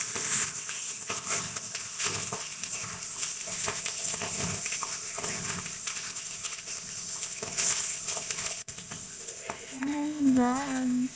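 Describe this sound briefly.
Fried rice sizzling in a stainless-steel wok as a wooden spatula stirs and scrapes it.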